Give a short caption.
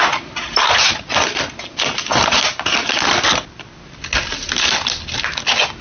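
Rusty, roughly 80-year-old scissors cutting through paper: a long run of irregular snips and crisp paper rasps with short pauses, starting a moment in. The old blades are still sharp and cut cleanly.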